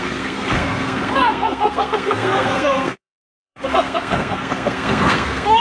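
Honda VTEC engine running under the open hood, a steady hum with many short squeaky chirps over it. The sound cuts out for about half a second just after three seconds in, then picks up again.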